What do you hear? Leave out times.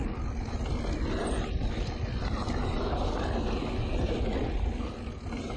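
Wind buffeting an action camera's microphone on a mountain bike riding down a dry dirt trail, mixed with the rumble and rattle of the tyres and bike over the ground, surging and easing as speed changes.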